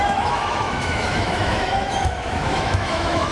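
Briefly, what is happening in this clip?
Basketball bouncing and thudding on a hardwood gym floor during a game, amid a steady din of voices from players and spectators in a large gym.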